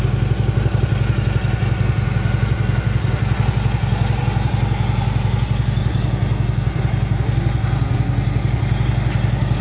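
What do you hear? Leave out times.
Harley-Davidson Street Glide CVO's V-twin engine idling steadily.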